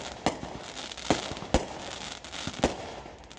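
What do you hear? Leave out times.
Fireworks and firecrackers going off one after another.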